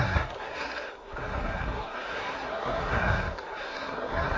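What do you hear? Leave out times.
Yamaha dual-sport motorcycle riding over rough grassland.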